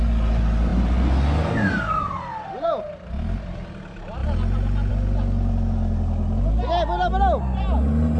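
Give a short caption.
Off-road 4x4 SUV engine revving hard under load as it climbs over dirt mounds, the revs rising and falling again and again.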